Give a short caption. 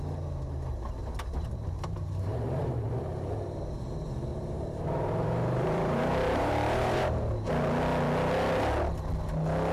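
Audi V8 engine of an off-road racing special, heard from inside the cockpit under hard driving. It revs up and eases off again and again, its pitch stepping up and down.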